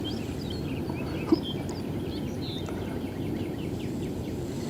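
Birds chirping, many short high calls with a quick run of notes in the middle, over a steady low rushing noise. A single sharp click about one and a half seconds in.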